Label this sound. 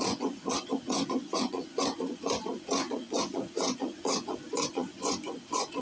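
scissors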